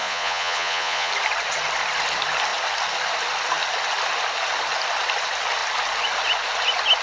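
Steady rushing noise like flowing water, even throughout, with a few faint short high chirps near the end.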